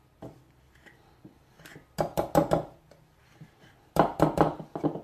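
Wire balloon whisk beating eggs into flour in a clay bowl, its wires clicking and knocking against the bowl in two quick runs of strokes, one about halfway through and a louder one near the end.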